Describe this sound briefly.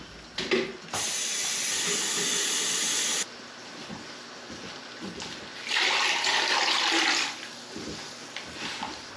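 Kitchen sink tap running over drained cooked pasta to rinse it, in two spells: a steady stream that starts and stops sharply.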